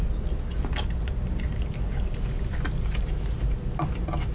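Close-miked chewing of a bite of hard-boiled egg: soft wet mouth sounds with scattered small clicks, over a faint steady low hum.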